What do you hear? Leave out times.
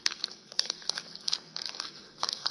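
Plastic snack packet crinkling as a baby monkey handles it, in several bursts of sharp crackles.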